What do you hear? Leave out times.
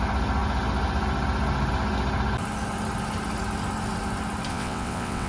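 Car engine idling steadily.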